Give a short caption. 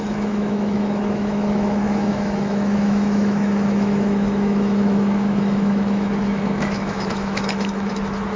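E-bike riding along a paved trail.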